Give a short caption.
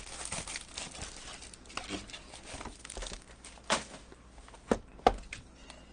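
Wrappers on trading-card boxes and packs being torn open and crinkled by hand.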